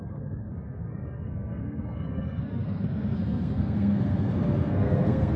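Coupled ED9MK electric multiple unit train running past along the platform, with the rumble of its wheels and running gear growing steadily louder.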